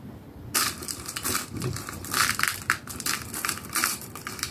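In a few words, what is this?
plastic bag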